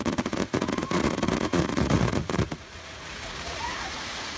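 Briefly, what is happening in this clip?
Fireworks crackling.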